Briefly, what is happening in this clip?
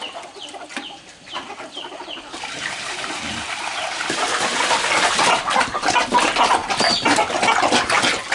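Chickens clucking around the farmyard.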